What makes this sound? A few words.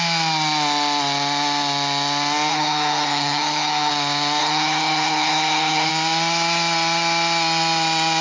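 chainsaw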